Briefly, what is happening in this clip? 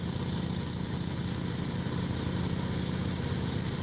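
Small engine of a Craftsman riding lawn mower running and revving under load as it churns through mud and water, its pitch rising and falling.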